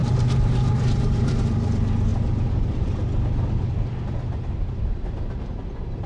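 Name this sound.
freight train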